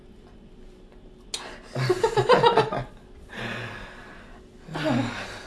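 A man and a woman laughing breathily in three short spells, starting about one and a half seconds in.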